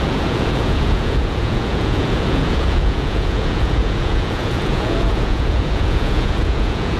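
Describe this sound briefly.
Steady onshore wind buffeting the microphone, mixed with the wash of breaking surf.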